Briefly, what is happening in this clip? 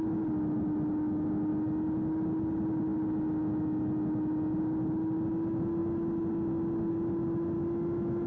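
Baby AR Wing Pro's small electric motor and propeller running at steady cruise throttle.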